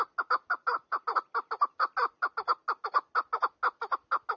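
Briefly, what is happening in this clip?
Chukar partridge calling.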